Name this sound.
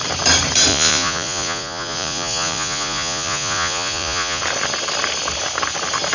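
boiling sauce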